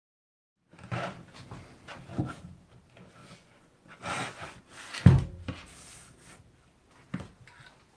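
Handling noises starting about half a second in: rubbing and scattered knocks as the model steam engine's mounting board is moved about on a workbench, with one heavier knock a little past the middle.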